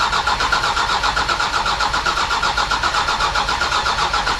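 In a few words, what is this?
diesel engine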